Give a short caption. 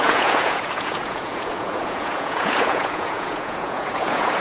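Waves washing in.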